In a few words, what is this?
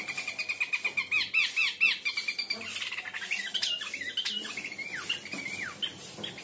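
babbler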